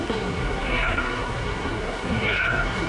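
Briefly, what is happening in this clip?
A cat crying.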